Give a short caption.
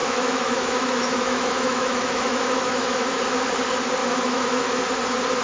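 A honeybee swarm buzzing: the steady, even hum of many bees in flight as the swarm moves into a swarm trap box.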